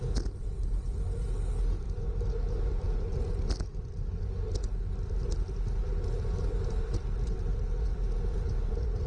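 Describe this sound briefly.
Wind buffeting the microphone of a bicycle-mounted action camera at racing speed: a loud, steady low rumble, with a few sharp clicks along the way.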